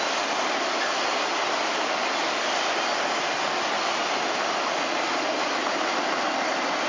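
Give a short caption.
Freight cars rolling past close by: a steady rumble and rattle of steel wheels on rail.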